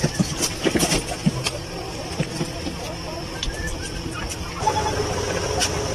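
Scattered light taps and scuffs from a dog and a person's hands shifting on a plastic crate floor, over a steady hiss. About four and a half seconds in, a steady low hum starts suddenly.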